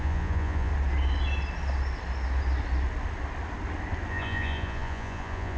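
Woodland ambience: a steady low rumble on the microphone, with faint bird calls about one and a half seconds in and again about four and a half seconds in.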